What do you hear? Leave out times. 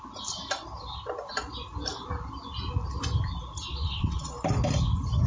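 Light metal clinks and taps from the motor of a Pedrollo JSWm 15MX pump being handled during reassembly.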